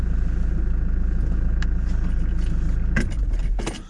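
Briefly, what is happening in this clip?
Land Rover 90 engine idling steadily.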